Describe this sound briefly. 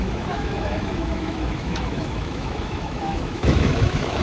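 Emergency vehicles' engines running at idle as a steady low rumble, with indistinct voices and a few sharp clicks and knocks.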